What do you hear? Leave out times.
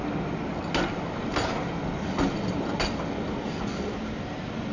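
Railway passenger coaches, Pullman cars among them, rolling slowly past with a steady rumble.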